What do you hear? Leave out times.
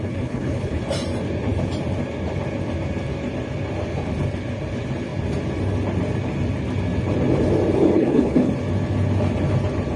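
Ride inside a moving passenger train.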